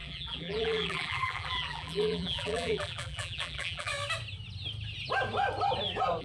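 Gamefowl chickens calling: many short, high, falling chirps, a few low rising-and-falling calls in the first half, then a loud, rapid run of clucking calls from about five seconds in.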